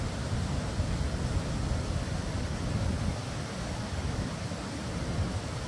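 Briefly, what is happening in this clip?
Nugget Falls, a glacier-meltwater waterfall, rushing loudly and steadily as heavy water pours over rock tiers.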